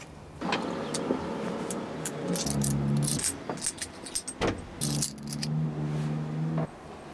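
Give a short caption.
Small metal objects jingling and clinking, with irregular sharp clicks and handling sounds and several louder bursts of jingling.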